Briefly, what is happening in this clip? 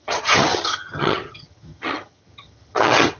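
A person's breathy noises close to the microphone.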